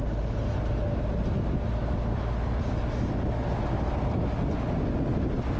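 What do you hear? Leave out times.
Motorcycle engine running at a steady cruise under heavy wind noise on the microphone, as heard from a bike being ridden.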